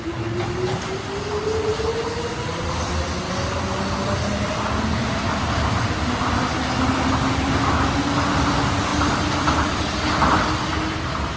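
Tokyo Monorail train pulling out of the platform and accelerating past, over a steady running rumble. Its traction motors give two slowly rising whines one after the other: the first climbs through the first half, and a lower one follows until near the end. The sound is loudest as the cars pass, about two-thirds of the way in.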